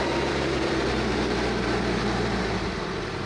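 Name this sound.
tractor engine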